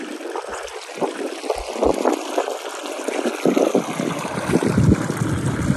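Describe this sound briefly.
Shallow creek water running and gurgling over sandstone rock, with a few short low bumps scattered through.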